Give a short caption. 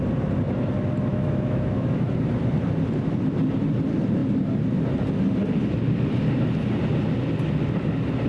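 Running sound heard aboard a JR Central KiHa 75 diesel railcar under way: the steady drone of its diesel engine and drive with wheel and rail noise.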